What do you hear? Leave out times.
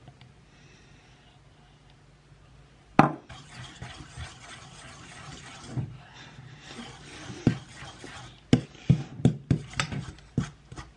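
Metal spoon stirring and scraping in a stainless steel mixing bowl.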